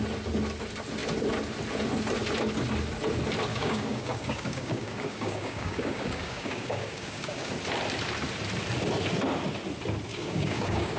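High-pressure water jet blasting hardened concrete inside a ready-mix truck's steel mixer drum: a steady loud rush of spray with irregular spattering and small impacts as water and debris hit the drum walls.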